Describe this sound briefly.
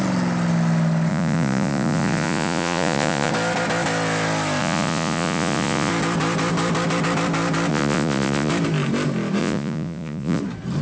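Rock-crawling truck's engine revving hard under load as its tires spin in the dirt climbing boulders.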